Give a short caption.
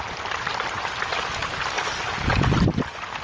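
A dense mass of hybrid magur catfish thrashing and splashing at the water's surface in a feeding frenzy, making a continuous crackling, fizzing patter of water.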